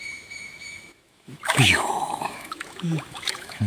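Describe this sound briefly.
Water splashing and sloshing at irregular intervals, with scattered small knocks and clicks.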